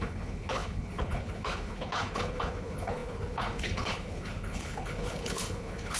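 Irregular clicks and light knocks from handling a JVC PC-W300 cassette boombox: its controls being pressed and the cabinet being gripped and shifted, over a faint steady hum.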